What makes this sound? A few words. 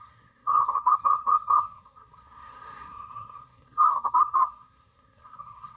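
zebra dove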